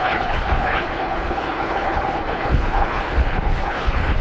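Jet engines of a Boeing 787-9 Dreamliner, GE GEnx-1B turbofans, running on the runway as it rolls toward takeoff: a steady whine over a dense roar. Uneven low rumbles rise and fall through it, strongest about three to four seconds in.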